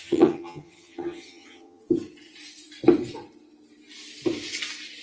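Wooden spatula stirring sliced shiitake mushrooms, shallots and garlic in a nonstick frying pan: about five short scrape-and-knock strokes roughly a second apart, over faint frying sizzle and a steady low hum.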